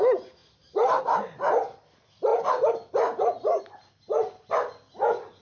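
Guard dogs barking behind a gate: a run of short, loud barks, about two a second, with a few quick yips at the start.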